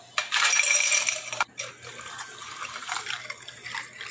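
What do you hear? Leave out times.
A glass being filled with water.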